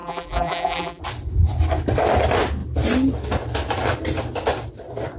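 Small plastic craft storage boxes and bins being handled, a run of irregular clicks, knocks and rattles as lids open and the contents shift.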